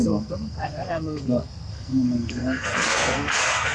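Three loud, short crinkling rustles about half a second apart near the end, from a plastic bag of fruit being handled, over a steady high chirring of crickets.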